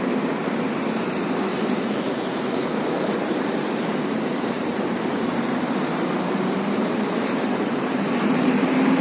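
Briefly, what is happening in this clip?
City street traffic.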